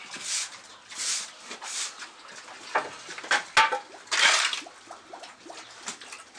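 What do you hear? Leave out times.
A broom sweeping and a spade scraping pig dung across a sty floor, in many irregular strokes.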